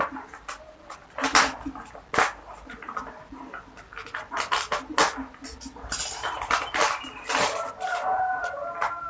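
Plastic shrink-wrap crinkling and scissors snipping as the wrap is cut and pulled off a small cardboard box, in a string of short sharp crackles. Near the end a chicken calls once in the background, one long call falling slightly in pitch.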